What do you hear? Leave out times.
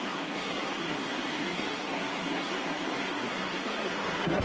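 Mountain creek rushing steadily over rocks and small cascades.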